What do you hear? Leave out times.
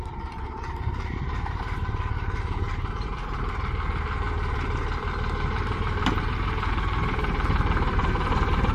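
Steyr 8050 S16 tractor's diesel engine running steadily as the tractor works through deep snow.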